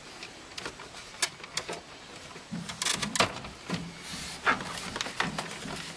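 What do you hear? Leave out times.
Hard plastic glove box panel being handled and offered up under the dashboard: scattered light clicks and knocks of plastic on plastic, with rubbing and handling noise.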